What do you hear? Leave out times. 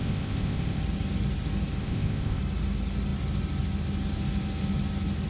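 Helicopter engine and rotor noise heard from inside the cabin: a loud, steady drone with a heavy low rumble and a few faint, even whining tones above it.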